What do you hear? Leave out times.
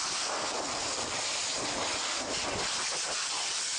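Fire hose nozzle jetting a straight stream of water onto burning debris: a steady, loud hiss of the water jet mixed with steam from the hot debris.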